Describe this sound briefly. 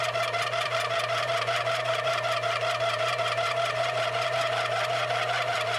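Milling machine running an end mill through a pass on a metal crosshead workpiece: a steady motor hum under a loud, fast-warbling pitched cutting whine.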